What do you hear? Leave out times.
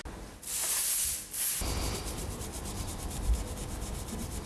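A brush and a rag rubbing and scrubbing over a sheet of drawing paper.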